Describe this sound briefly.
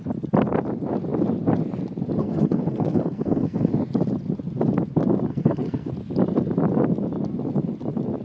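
Wind buffeting the camera microphone: a loud, continuous rumble that flutters and gusts unevenly.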